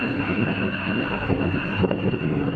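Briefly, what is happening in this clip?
Aircraft engines running at a distance with a steady high whine, under a rushing noise of wind on the microphone.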